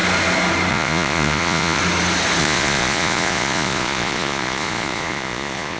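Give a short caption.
Class 158 diesel multiple unit pulling away and passing close by, its underfloor diesel engines running under power with a rising whine.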